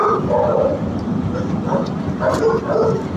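Dogs barking and yipping in a shelter kennel: several short calls, a cluster near the start and another a little before the end.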